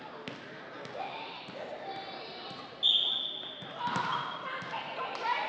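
Referee's whistle blown once, a single steady shrill blast about halfway through lasting under a second, over background crowd chatter. A few sharp knocks of a volleyball bouncing on the gym floor.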